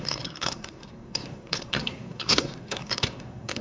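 Clay poker chips clicking as they are handled at the table: short, sharp clicks at irregular intervals, bunched together in the last second and a half.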